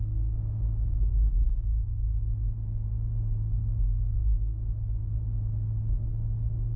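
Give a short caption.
Fiat 124 Spider's turbocharged 1.4-litre four-cylinder running steadily on the move, with continuous road rumble.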